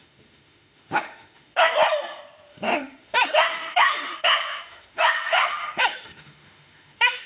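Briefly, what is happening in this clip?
Puppy barking at a snake.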